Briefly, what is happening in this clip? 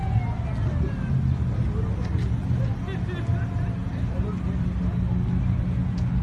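Ambulance engine running with a steady low rumble.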